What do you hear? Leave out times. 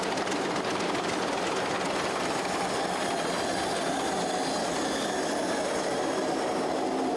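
Asphalt mixing plant machinery and a wheeled tractor's diesel engine running together in a steady, loud industrial din.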